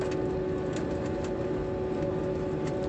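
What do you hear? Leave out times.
Airliner cabin noise on the ground: a steady engine hum with a couple of steady tones running through it as the aircraft taxis, with a few faint clicks.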